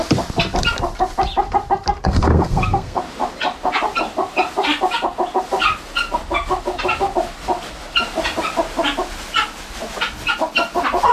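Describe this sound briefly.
Guinea fowl and chickens calling noisily and over and over, with hens clucking, as the flock reacts to fresh shredded-paper bedding being spread.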